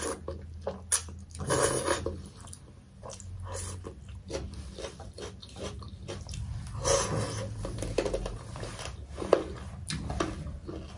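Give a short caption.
Close-up eating sounds of a person slurping and chewing thukpa noodle soup.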